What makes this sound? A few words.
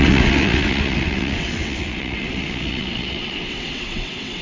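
diesel locomotive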